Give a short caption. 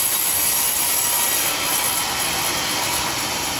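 Vertical band sawmill blade cutting lengthwise through an old coconut-palm (glugu) beam, a steady rasping whine.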